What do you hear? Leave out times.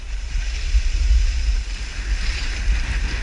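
Wind buffeting the microphone in a heavy low rumble, over the hiss and scrape of skis running across snow that swells and fades with the turns.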